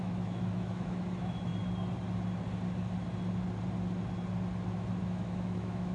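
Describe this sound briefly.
A fire engine's diesel engine running steadily at a raised speed to drive its water pump, giving an even drone.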